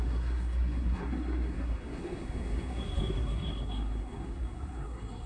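Car driving along a city road: a steady low rumble of engine and road noise. A brief high steady tone sounds for about a second around three seconds in.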